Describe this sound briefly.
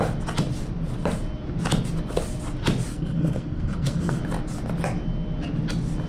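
A deck of playing cards being shuffled in the hands and dealt one by one onto a table mat: faint, irregular clicks and flicks of card stock.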